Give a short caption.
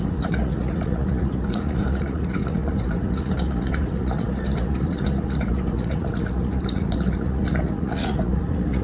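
A dog lapping water from a bowl in a long, continuous drink: faint, quick wet clicks of the tongue, the heavy thirst that diuretics for congestive heart failure bring on.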